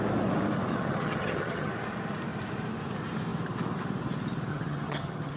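Steady outdoor background noise, with one sharp click about five seconds in.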